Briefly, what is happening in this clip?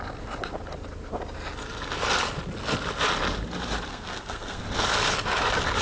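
Handling noise from a small handheld camera: fabric and hands rubbing over the microphone in several short rustling bursts.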